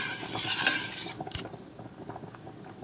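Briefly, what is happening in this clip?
Metal spoon stirring milk and melted butter in a stainless steel pot, scraping and clinking against the pot's sides.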